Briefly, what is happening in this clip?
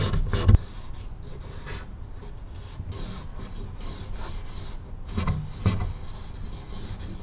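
Stick charcoal scratching and rubbing across medium-surface drawing paper in quick, irregular strokes, a few of them louder than the rest.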